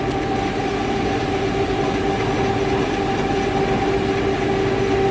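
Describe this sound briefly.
Shoe finishing machine running with a steady hum as its brush and buffing wheels spin.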